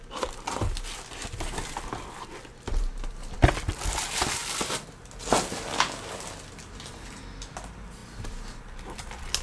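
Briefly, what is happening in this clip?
Panini Select baseball card packs being torn open and their wrappers crinkled as the cards are handled: irregular bursts of tearing and rustling, with no steady sound underneath.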